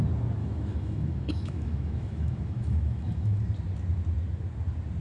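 Low, uneven outdoor rumble, with one sharp click about a second in.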